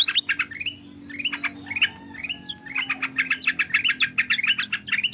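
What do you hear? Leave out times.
Bulbuls calling: a dense, busy chatter of rapid notes from the yellow-vented bulbul (trucukan) mixed with golden bulbul calls (kutilang emas and kutilang sutra), broken by a few short pauses.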